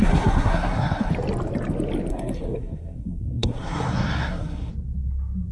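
Scuba diver breathing through the regulator of a full-face dive mask underwater: exhaled bubbles gurgle out in three bursts, one at once, one about three and a half seconds in and one near the end, over a steady low underwater rumble.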